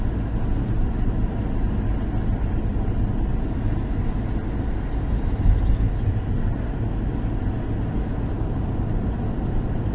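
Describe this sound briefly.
A car driving slowly on a wet road, heard from inside the cabin: a steady low rumble of engine and tyres.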